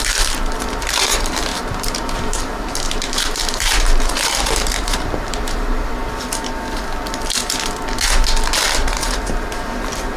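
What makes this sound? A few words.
foil wrapper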